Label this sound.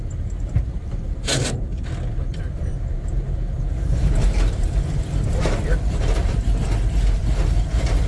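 truck engine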